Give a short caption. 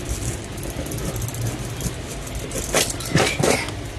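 Snap-off utility knife cutting thin balsa sheet, with scattered short clicks and scrapes as the knife and wood strips are handled on a tabletop.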